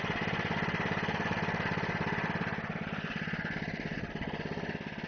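Small Honda engine on a Craftsman Eager-1 snowblower running steadily, with a fast, even pulsing.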